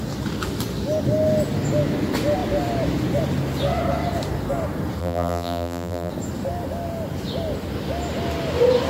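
An animal's short calls repeated about twice a second, each rising and falling in pitch, starting about a second in.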